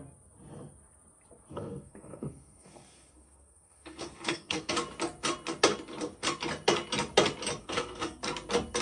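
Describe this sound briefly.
Metal clicking and knocking at a hand-operated hydraulic shop press used to press clip lacing into a round-baler belt: a few separate knocks as the belt and clips are set in place.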